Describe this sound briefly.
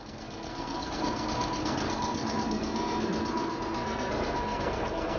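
Railway locomotives standing coupled and idling: a steady machine hum with a thin, steady high whine.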